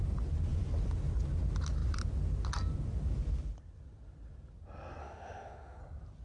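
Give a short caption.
Small plastic clicks of a HandiHaler inhaler being opened and handled.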